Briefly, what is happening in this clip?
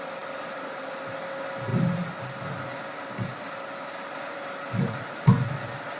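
A DC shunt motor running up toward speed as its three-point starter handle is eased across the contacts: a faint, steady hum with a thin steady tone.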